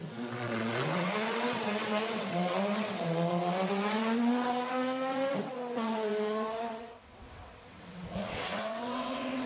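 Rally car engines at full throttle, the engine note climbing through the revs and dropping at gear changes. There is an abrupt change about five and a half seconds in and a brief lull a little later before another car's engine comes in.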